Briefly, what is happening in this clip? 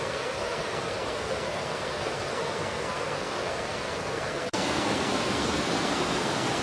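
Rocky river rushing over stones and small waterfalls.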